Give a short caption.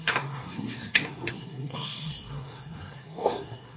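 Metal plates and a serving spoon clinking as biryani is dished out of a metal pot onto steel plates, with a few sharp clinks, under a low steady hum and faint voices.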